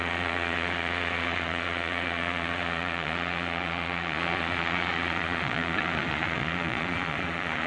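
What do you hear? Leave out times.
LiuGong B160C crawler bulldozer's diesel engine running under load in a steady low drone as the dozer pushes earth with its blade.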